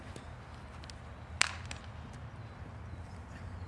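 One sharp crack of a baseball impact about one and a half seconds in, with a few faint ticks around it over a steady low background rumble.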